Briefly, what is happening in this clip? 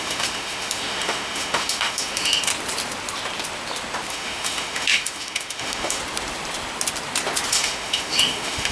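Outdoor ambience: a steady hiss with scattered, irregular ticks and taps, and a few faint, short bird chirps.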